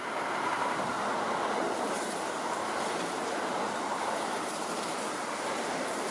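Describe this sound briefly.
Kintetsu limited express electric train passing through the station at speed without stopping.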